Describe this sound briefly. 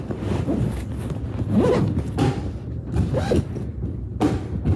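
A bag being zipped and packed.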